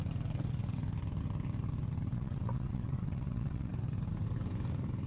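A boat engine running steadily at an even, low pitch.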